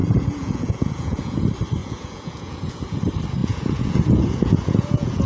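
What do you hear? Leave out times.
Wind buffeting the microphone over choppy sea and surf.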